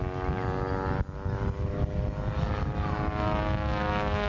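Propeller engine of a Laser 200 aerobatic monoplane running hard in a display manoeuvre overhead, a steady droning note whose pitch shifts slightly as the plane turns, over a low rumble. There is a brief dropout a little over a second in.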